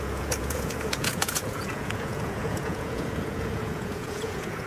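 A dove cooing in a long, even run of low notes. A low vehicle engine hum fades out about a second in, and a few sharp clicks come soon after.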